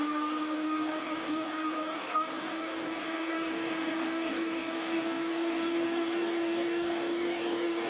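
Countertop blender running, blending soaked cashews and water into a thick cheese-like paste. Its steady motor whine creeps slightly higher, then drops in pitch and winds down near the end as it is switched off.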